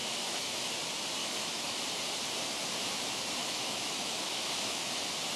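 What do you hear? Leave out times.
Waterfall pouring steadily: a loud, even rush of falling water that does not change.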